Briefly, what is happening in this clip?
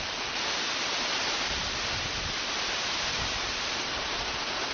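Waterfall pouring into its plunge pool: a loud, steady rush of falling water. Now and then wind buffets the microphone with low rumbles.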